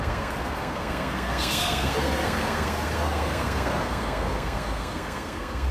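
Town street traffic noise, steady, with a car going by and faint voices of passers-by underneath; it drops out briefly just after the start, and a short hiss comes about one and a half seconds in.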